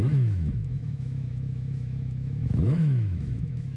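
Kawasaki Z900RS inline-four idling through a Moriwaki Monaka aftermarket muffler, blipped twice on the throttle: the revs rise and drop back quickly right at the start and again about three seconds in.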